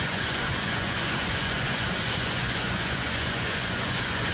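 Shinkansen bullet train passing a station platform at high speed: a loud, steady rushing noise that holds level as the train's length goes by.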